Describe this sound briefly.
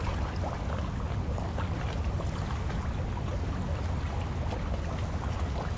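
Choppy water lapping and splashing at the edge of a concrete ramp, in many small irregular splashes, over a steady low rumble of wind on the microphone.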